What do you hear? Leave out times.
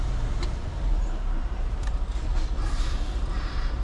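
Diesel tractor-trailer engine running at low revs while the rig backs up.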